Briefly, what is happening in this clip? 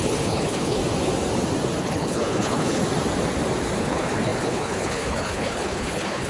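Small ocean waves breaking and washing up a sandy beach.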